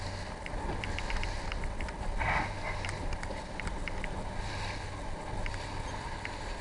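Waves slapping and splashing against an inflatable boat's hull in choppy water, with wind on the microphone and a low steady hum underneath; one louder splash about two seconds in.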